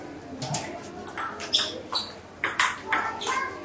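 Table tennis rally: the ball clicking sharply off the paddles and bouncing on the table, about nine hits a fraction of a second apart, coming quicker in the last couple of seconds.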